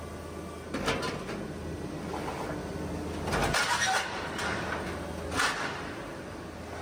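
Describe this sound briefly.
Light-gauge steel roll forming machine running.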